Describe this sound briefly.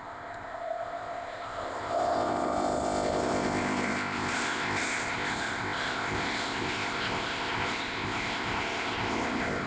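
Frecciarossa high-speed train passing at speed.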